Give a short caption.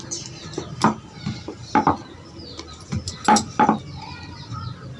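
Wooden rolling pin knocking against a wooden rolling board while rolling out nimki dough: scattered sharp wooden clacks.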